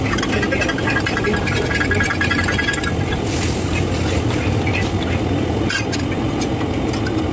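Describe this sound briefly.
Food frying in a wok over a gas burner, with a steady sizzle and the metal ladle and spatula scraping and clanking against the wok and pots. A few sharp metal clanks stand out.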